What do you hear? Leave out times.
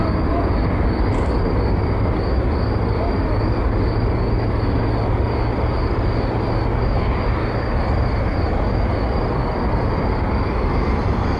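An insect chirping in a steady, evenly pulsing high trill, over a low steady rumble from a wide-body airliner's jet engines at taxi power.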